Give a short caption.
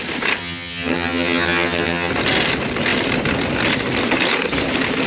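Mountain bike being ridden over a rocky desert trail: steady rushing tyre and ride noise with many sharp knocks and rattles.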